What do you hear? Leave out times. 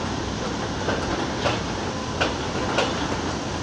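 New York City Subway train rolling past on elevated track.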